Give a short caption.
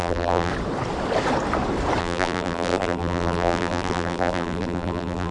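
Small sea waves lapping and splashing against a float tube right at the microphone, a steady slosh with many little splashes. Wind buffets the microphone.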